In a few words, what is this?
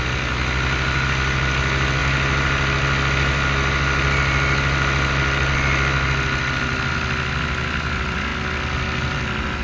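paramotor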